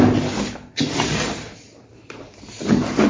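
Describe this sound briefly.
Cardboard parcel being handled and its packing tape slit with a blade.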